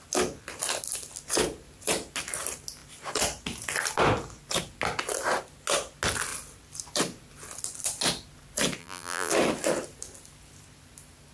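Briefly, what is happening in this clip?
Hands kneading, squeezing and stretching a large mass of mixed slime, giving a run of irregular wet squishing pops and crackles.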